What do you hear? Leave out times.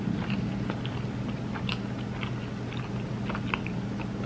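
A person chewing food with the mouth closed, small wet clicks scattered through, over a steady low hum.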